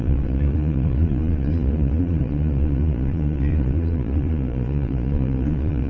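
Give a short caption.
Jet airliner cabin noise on descent: a steady low rumble of engines and airflow, with a faint steady hum above it.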